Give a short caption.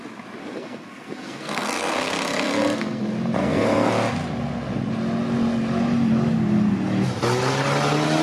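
Pickup truck engines revving hard as the trucks power through deep mud, the pitch rising and falling again and again.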